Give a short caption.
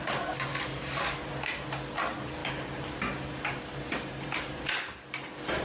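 Plastic clicks and knocks of a Dyson cordless stick vacuum being handled and assembled by hand: the wand, cleaner head and main body clicking into place and tapping against each other.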